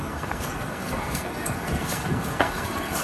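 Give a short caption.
Goats grazing up close: small crisp clicks and crunches of grass being torn and chewed, over a low steady rumble.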